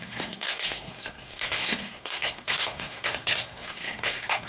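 Plastic bubble wrap being scrunched and crinkled in the hands close to the microphone: a run of irregular crackles and rustles.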